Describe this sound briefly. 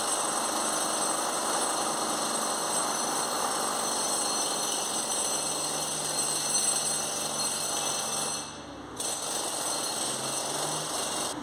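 JCB 803Plus mini excavator working, its engine and hydraulics running as it digs and swings the bucket.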